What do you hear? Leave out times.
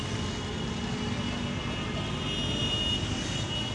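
Many motorcycle engines running as a column of bikes rides past in a dense, steady rumble.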